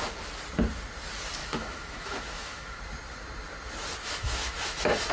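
Kitchen knife sawing through smoked meat on a plastic cutting board: soft rubbing strokes, with a few knocks of the blade on the board, the loudest about five seconds in.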